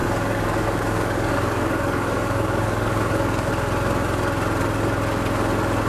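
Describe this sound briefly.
A river passenger boat's engine running steadily while the boat is under way, an even, unchanging hum.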